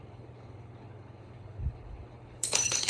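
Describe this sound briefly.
Metal parts of a dog wheelchair's aluminium frame and clamps clinking and rattling as it is handled during assembly.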